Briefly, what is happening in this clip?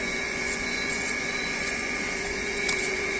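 Steady night insect chorus: a constant high trill over a lower steady hum and a faint hiss.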